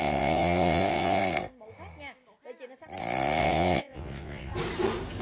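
French bulldog snoring while lying on its back asleep: two long, drawn-out snores with a pause between them. About three-quarters of the way through it gives way abruptly to a steadier, lower noise.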